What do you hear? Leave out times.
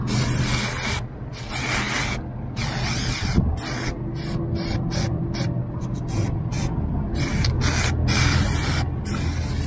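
Aerosol spray can of primer hissing as it coats a saildrive leg, sprayed in many bursts with short pauses between them.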